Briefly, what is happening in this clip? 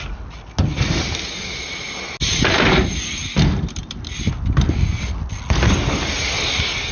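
BMX bike on skatepark ramps.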